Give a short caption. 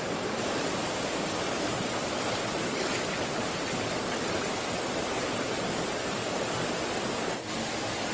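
Shallow mountain stream rushing over rocks.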